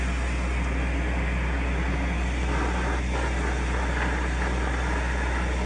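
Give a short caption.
Compact soil-vacuum machine running continuously, with air rushing through its suction hose and tube as earth is sucked up: a loud, steady drone over a dense rushing noise.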